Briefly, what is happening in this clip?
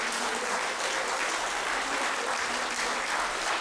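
Audience applauding steadily.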